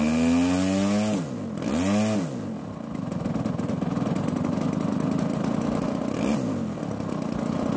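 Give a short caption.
Radio-controlled 3D aerobatic airplane with a 60cc DLE gasoline two-stroke engine, running continuously. The throttle is punched up and eased back again and again, so the engine note swells and falls, as in hovering on the prop.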